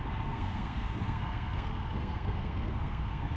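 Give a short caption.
Steady wind noise on a GoPro microphone carried on a bicycle at race speed, a heavy, unbroken rush with a thin steady whine running through it.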